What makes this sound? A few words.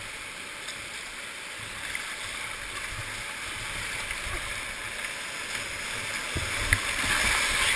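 river rapid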